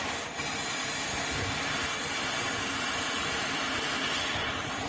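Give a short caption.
Oxy-fuel cutting torch hissing steadily as it cuts a notch into a steel bar on a crawler loader's idler.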